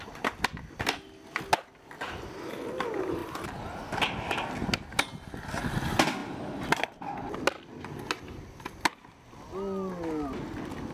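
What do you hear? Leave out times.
Skateboards rolling on concrete with repeated sharp clacks as boards are popped, land and slide a metal rail.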